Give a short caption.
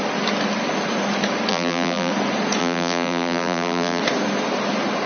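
Newspaper crinkling in short, scattered crackles as it is folded and pressed by hand, over a steady background hum.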